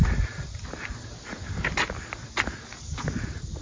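Footsteps walking on a paved road, with a few light, sharp clicks scattered through. A low rumble, likely wind or handling noise on the phone's microphone, sits in the first half second.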